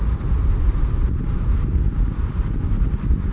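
A car driving: a steady, loud low rumble of road and wind noise, with no engine note or other sound standing out.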